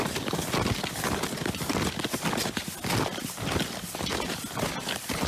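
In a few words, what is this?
footsteps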